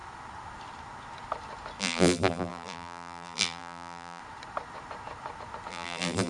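Small plastic toy cargo pieces clattering and clicking against plastic toy train wagons as they are lifted out by hand. A burst of clatter comes about two seconds in, a single sharp click follows about a second later, and more clatter comes near the end.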